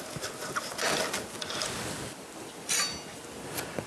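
Socket ratchet clicking faintly as it backs out the mounting bolts of a motorcycle's front brake caliper, with a sharper metal knock about a second in and a short metallic rattle near the end as the caliper comes free of the rotor.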